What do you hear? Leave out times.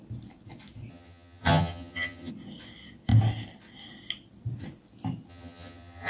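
Soft pats and rubbing of hands pressing oiled dough flat on a wooden board, with a few sharp wood-on-wood knocks.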